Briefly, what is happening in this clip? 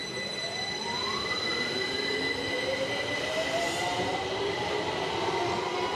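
London Underground tube train pulling out of the platform, its traction motors whining in several rising tones as it speeds up, over a steady high-pitched tone.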